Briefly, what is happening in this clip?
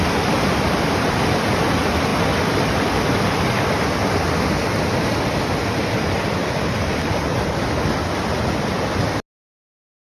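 Creek water rushing steadily over rocks and small cascades.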